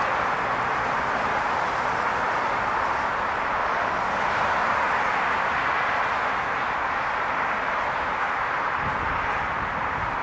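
Steady noise of multi-lane highway traffic, the tyres and engines of many cars passing below blending into one continuous wash that swells slightly about halfway through.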